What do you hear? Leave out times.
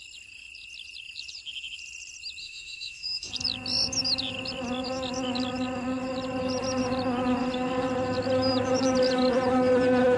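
A flying insect buzzing close by.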